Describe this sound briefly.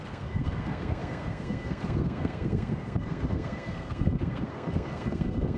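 Freight train of hopper wagons rolling past at a level crossing: a steady rumble with wheel clatter on the rails. A steady high ringing from the crossing bells runs over it.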